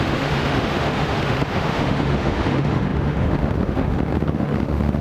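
Steady wind rush on the microphone of a drone in flight, with a low steady hum from its motors beneath it.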